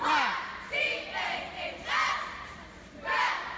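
A cheerleading squad shouting a cheer in unison, one loud call about every second, with the crowd yelling along.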